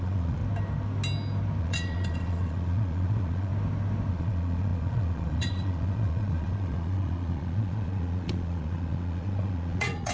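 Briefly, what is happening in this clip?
Steel spoon stirring tomato masala in a stainless steel pot, clinking and ringing against the pot's sides at irregular moments, over a steady low hum.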